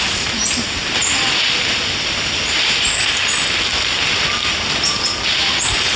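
Squirrel monkeys giving short, high-pitched chirping calls in quick clusters of two or three, over a faint steady high whine and some leaf rustling.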